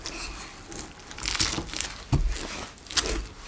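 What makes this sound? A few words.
plastic wrap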